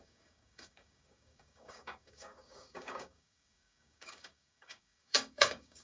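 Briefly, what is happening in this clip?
Hands working in the back of a PC tower case, handling cables and parts: scattered light clicks and rustles.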